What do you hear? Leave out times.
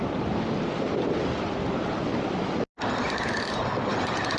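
Steady wind buffeting the microphone over open water.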